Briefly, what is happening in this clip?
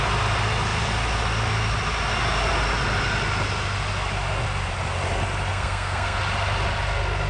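Tourist boat's engine running steadily under way, a steady low hum, with the rushing wash of the churning wake behind the stern.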